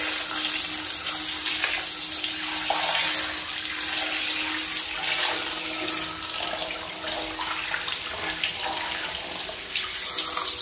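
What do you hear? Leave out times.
Handheld shower head spraying a steady stream of water onto socked feet and a tiled shower floor, an even hiss of splashing water.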